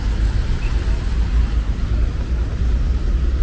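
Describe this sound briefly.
Steady city road traffic noise: a constant low rumble of passing vehicles with the hiss of tyres on a wet road.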